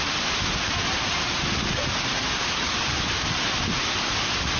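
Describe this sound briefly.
Steady downpour of rain, an even dense hiss.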